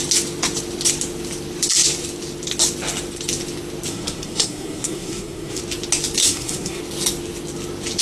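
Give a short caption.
Garlic being peeled by hand: faint papery crackles and sharp little clicks of skin and cloves.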